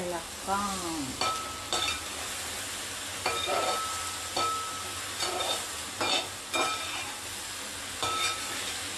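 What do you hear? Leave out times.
A metal ladle stirring and scraping cooked vegetables and grated coconut in a wide metal pot (uruli). About a dozen scrapes and knocks each make the pot ring briefly, over a steady sizzle from the hot pan.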